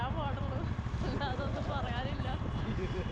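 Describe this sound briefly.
Motorcycle engine running steadily while riding, a low, even rumble throughout.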